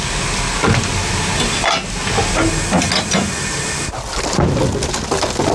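Irregular knocks and clanks as split logs are loaded into the firebox of a wood-fired Climax geared steam locomotive, over a steady low rumble.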